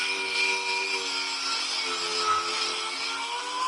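Small high-speed power grinder running steadily as it grinds away rust on a kei truck's rusted-through steel body panel. Its whine sags in pitch about halfway through as it bites under load, then rises back near the end.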